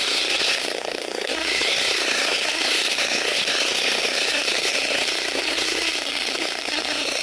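Small black Lego Technic robot's electric motor and plastic gear train whirring steadily as it drives along, with a sharp click about a second in.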